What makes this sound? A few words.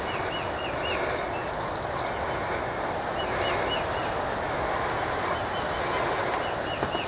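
outdoor ambience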